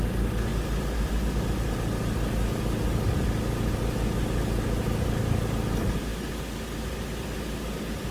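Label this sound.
vehicle engine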